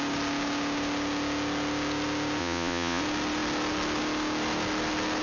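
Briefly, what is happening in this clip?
NASCAR stock car's V8 engine running flat out at high revs, a loud steady drone heard from on board the car at racing speed. Its pitch sags slightly and steps back up a couple of times as the car goes through the banked turns.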